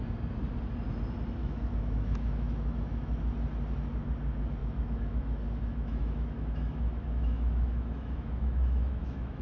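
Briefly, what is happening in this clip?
GO Transit F59PH diesel locomotive running as it draws slowly closer at the head of its train.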